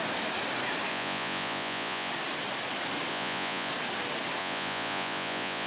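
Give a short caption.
Water pouring over a low stone weir and rushing between boulders in a stream: a steady, even rush.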